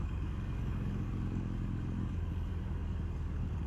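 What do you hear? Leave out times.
Harley-Davidson Forty-Eight's air-cooled V-twin running through a Screaming Eagle slip-on exhaust at low road speed, its note rising a few times as the throttle is opened.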